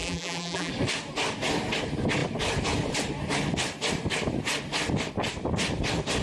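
The Fairy Queen steam locomotive's exhaust chuffing in quick, even beats, about five a second, each beat a sharp hiss of steam, as it pulls out of a station.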